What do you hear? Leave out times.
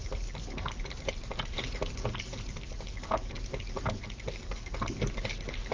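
Cat lapping liquid from a bowl, heard close up: a fast, irregular run of wet clicks over a steady hiss.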